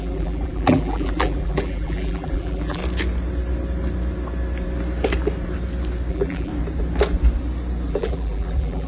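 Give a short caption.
A dog eating from a plastic slow-feeder bowl: irregular clicks and clinks.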